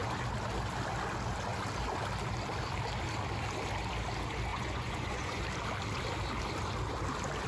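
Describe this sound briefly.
Shallow creek flowing over a rocky riffle: a steady babble of running water.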